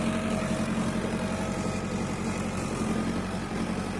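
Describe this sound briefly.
Mahindra Novo 655 DI tractor's diesel engine running steadily under load while pulling a plough through the soil.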